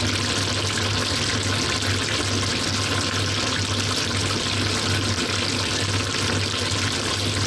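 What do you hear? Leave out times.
Chicken stew simmering in a metal pot on an induction cooktop: a steady sizzling and bubbling of the thick sauce, with a low steady hum underneath.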